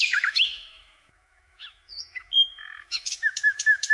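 Birds chirping: a quick burst of descending chirps, a few scattered calls, then a run of short repeated notes from a little past three seconds in.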